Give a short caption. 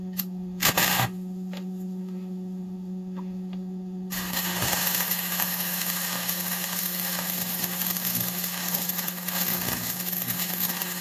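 Stick (arc) welding with a 6013 electrode.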